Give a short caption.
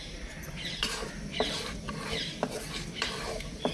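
A wooden spatula stirs fennel seeds, cloves and green cardamom roasting in hot ghee in an iron kadhai. It knocks and scrapes against the pan at irregular intervals over a faint sizzle.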